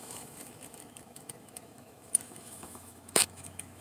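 Plastic clicks from a windshield wiper blade's release clip being worked against the wiper arm by hand: a small click about two seconds in and a sharper, louder one a second later. The clip does not let go of the arm.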